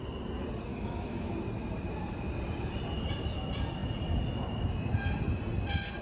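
New York City subway train running along the station track: a steady rumble of steel wheels on rail with a thin, high wheel squeal, and several brief sharp screeches between about three and a half and six seconds in.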